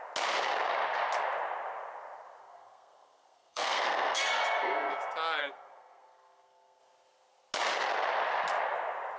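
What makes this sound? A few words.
gunshot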